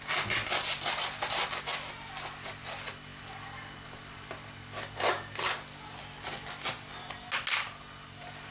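Knife sawing through the crisp crust of a petit pain bread roll to split it open: a quick run of scraping strokes in the first two seconds, then a few separate cuts, the loudest near the end.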